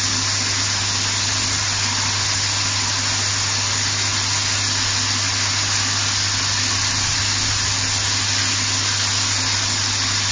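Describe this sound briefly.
Belt sander with a coarse 36-grit cloth belt grinding a flat metal part held against it: a steady high grinding hiss over the motor's constant low hum.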